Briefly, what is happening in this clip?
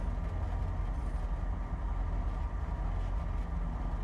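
Elevator car travelling: a loud, steady low rumble with a few steady whining tones over it, unchanging throughout.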